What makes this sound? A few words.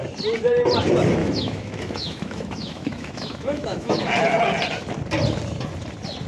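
sheep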